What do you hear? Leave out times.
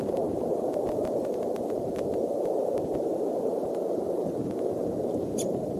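Steady rushing noise picked up by the nest camera's microphone, centred low in pitch, with no distinct events.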